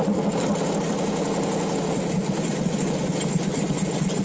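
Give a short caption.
Small-block V8 on E85 with a CSU blow-through carburetor idling as it warms up.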